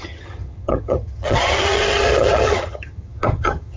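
Power drill-driver backing screws out of the steel base of an all-in-one PC. It runs for just over a second midway, its pitch dipping and rising with the load. A few clicks and knocks come before and after the run.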